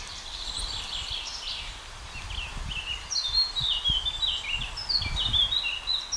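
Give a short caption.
Small songbirds at a feeder chirping in quick clusters of short, high notes, in several bouts. Irregular low rumbles and thuds run underneath.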